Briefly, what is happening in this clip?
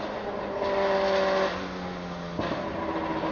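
Twin-turbo 13B rotary engine of the Mazdaspeed March 84G Group C race car pulling away and accelerating hard.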